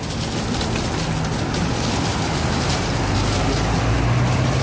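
Low rumble of a motor vehicle's engine running nearby, growing louder over the last couple of seconds, over outdoor traffic noise.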